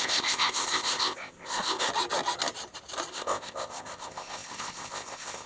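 Hand saw cutting into a plastic drainage pipe, in rapid, even back-and-forth strokes, with a short pause about a second in and softer strokes after that.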